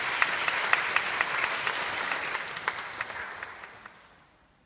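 Audience applauding, dying away about four seconds in, followed by a single soft knock near the end.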